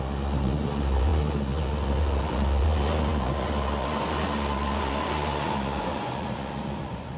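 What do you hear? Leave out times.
A train running past close by.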